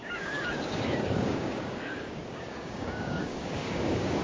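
Birds calling in short, gliding calls several times over a steady wash of surf and wind noise.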